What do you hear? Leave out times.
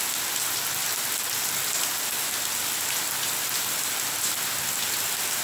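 Steady rain falling: a constant even hiss with many small drop ticks throughout.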